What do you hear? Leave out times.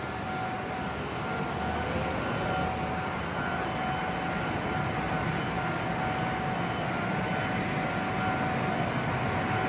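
Railway level-crossing warning alarm sounding with a steady ringing tone, over a rumble of traffic and railway noise that grows slowly louder.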